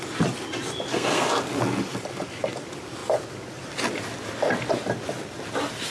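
Rustling and scattered small clicks and knocks of a gloved hand working in the cramped space behind a headlight housing, next to the plastic air filter box, while seating a new headlight bulb.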